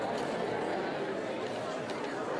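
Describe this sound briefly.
Many students talking in pairs at the same time: a steady hubbub of overlapping conversation in which no single voice stands out.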